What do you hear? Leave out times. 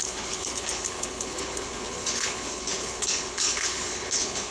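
Paper props and craft-stick puppets being handled, with scattered short rustles and soft clicks over a faint steady room hum.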